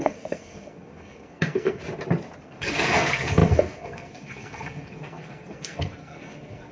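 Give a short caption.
Light knocks and clicks of grapes and plastic bowls being handled.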